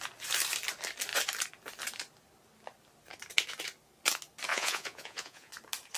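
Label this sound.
plastic packaging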